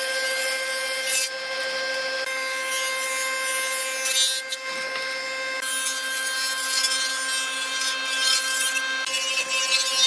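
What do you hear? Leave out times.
Combination planer-thicknesser running with a steady motor whine while its cutterhead planes wooden boards, the hiss of cutting rising and falling as boards are fed through in passes.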